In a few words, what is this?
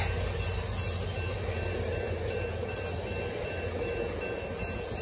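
passenger train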